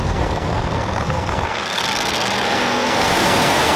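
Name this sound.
race car engine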